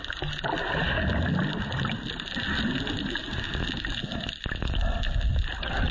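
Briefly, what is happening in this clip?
Underwater sound picked up by a submerged camera: a steady watery hiss and gurgling.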